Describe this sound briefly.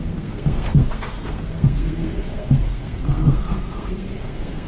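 Marker pen writing on a board in short, irregular scratching strokes as words are written out.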